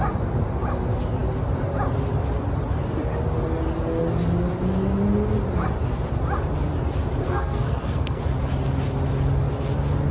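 Insects chirping in a steady high chorus over a low outdoor rumble, with a few faint short knocks.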